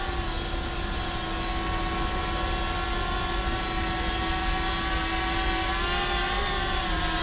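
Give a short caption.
Small quadcopter drone descending to land on a low battery, its propellers giving a steady whine.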